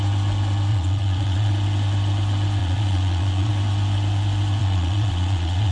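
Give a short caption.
Milling machine running steadily with a strong low motor hum while a 3/16-inch drill bit in its spindle drills into a metal piston.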